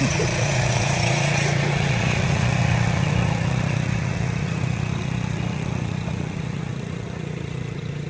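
Quad bike (ATV) engine running steadily as the machine drives off, its hum fading gradually over the last few seconds as it moves away.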